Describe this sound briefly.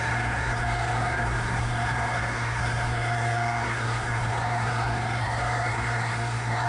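Wahl Figura cordless lithium-ion horse clipper running with its five-in-one blade while clipping the coarse hair of a horse's fetlock.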